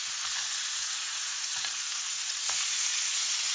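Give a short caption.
Marinated pork chops sizzling steadily in a ridged cast-iron grill pan, with a few small pops of fat here and there.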